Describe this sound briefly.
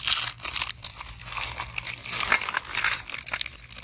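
Plastic cookie-packet wrappers crinkling and rustling as they are torn open and emptied, with the cookies sliding and clattering out onto the heap in the tray.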